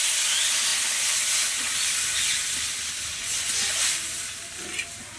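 Water poured into a hot kadai of frying taro and spice paste, hitting the oil with a sudden loud hiss of steam about a third of half a second in that slowly dies down over the next few seconds.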